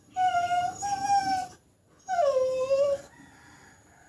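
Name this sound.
dog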